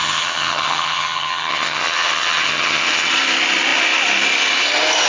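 Handheld electric circular saw starting up and cutting across a small wooden board, the blade biting through the wood from about two seconds in for around three seconds. Near the end the saw is released and the motor winds down with a falling whine.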